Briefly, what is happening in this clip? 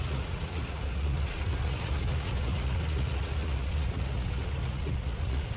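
A car driving in heavy rain, heard from inside the cabin.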